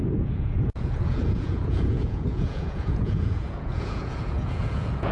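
Wind buffeting the microphone of a riding cyclist's camera, a loud, rough, low rumble. The sound cuts out for an instant about a second in.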